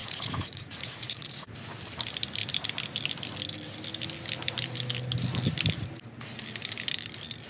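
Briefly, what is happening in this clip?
Spray paint hissing in repeated bursts with short breaks, as gloss black is sprayed onto sheet-metal parts.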